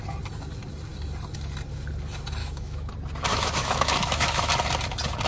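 A low, steady hum inside a car. About three seconds in, paper food wrapping starts crinkling loudly and goes on to the end.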